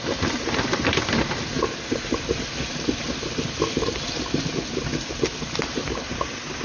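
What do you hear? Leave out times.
Vegetables sizzling in oil in a skillet, a steady crackle while they are stirred with a spatula.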